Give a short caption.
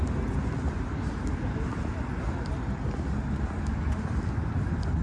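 Outdoor city street ambience: a steady low rumble of urban noise and traffic, with faint voices and light scattered ticks.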